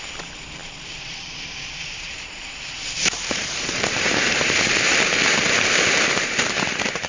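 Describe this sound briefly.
Small Red and Green ground fountain with chrysanthemum effect burning: a steady hiss that starts just after lighting.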